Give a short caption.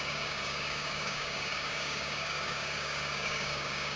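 Large farm tractor's diesel engine running steadily under load while pulling a rotary tiller, heard from inside the closed cab.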